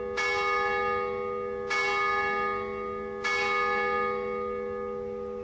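A single church bell, the second of the basilica's five electrified bells, tolled in single strokes (tocchi) for mass: three strokes about a second and a half apart, each ringing on and fading. The bell is struck rather than swung, as the bells have been rung since the earthquake.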